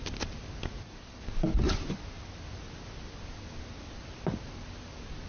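Hands handling a paper booklet and plastic DVD cases on a shelf: a few light clicks and rustles at first, a brief louder rustle about one and a half seconds in, and a single sharp click near the end.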